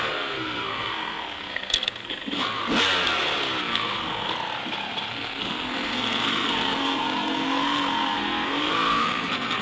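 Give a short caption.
Enduro dirt bike engine accelerating away and riding on, its pitch rising and falling again and again as it revs up and changes speed.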